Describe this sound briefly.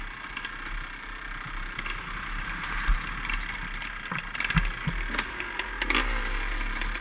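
Dirt bike engine running on a rough forest trail, with rattles and knocks from the bike over the ground.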